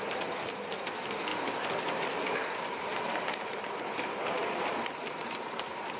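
Live-steam model of the narrow-gauge tank locomotive 'Prince of Wales' running along a layout track, with many small quick clicks from its wheels and motion over a steady background hubbub.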